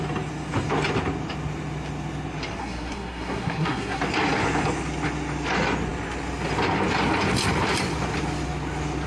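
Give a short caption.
Hitachi EX200 hydraulic excavator's diesel engine running steadily, with repeated loud clanks and knocks in clusters as the machine works its boom and bucket.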